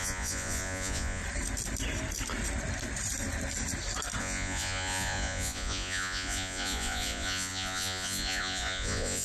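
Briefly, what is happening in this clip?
Coconut flesh being scraped on a metal hand coconut scraper (kuruni): irregular short scrapes and clicks, with birds chirping in the background.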